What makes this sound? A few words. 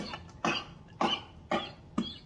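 eating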